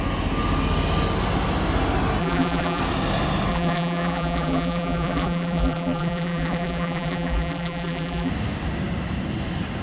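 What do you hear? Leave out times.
A Class 66 diesel freight locomotive passes.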